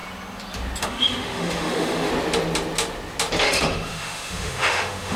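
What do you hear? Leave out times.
Verbano-lift in-ground hydraulic passenger lift.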